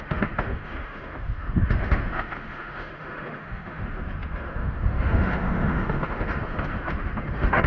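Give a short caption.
Mountain bike riding down a wet, rocky dirt trail: tyres rolling over dirt and rock with frequent rattles and knocks from the bike, under wind rushing on the microphone.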